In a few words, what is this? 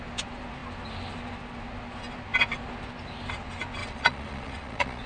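coilover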